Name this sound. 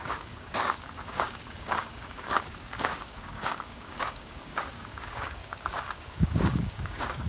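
footsteps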